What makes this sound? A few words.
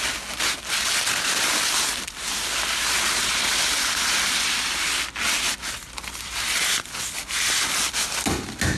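paper rustling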